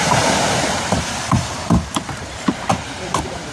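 Hammer blows on a chisel against a fibreglass boat hull: about eight sharp, irregular knocks, chipping at the damaged spot.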